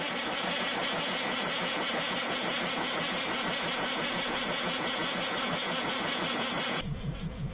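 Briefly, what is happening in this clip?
Caterpillar 3406B diesel, dormant for about 25 years, cranked over by its starter.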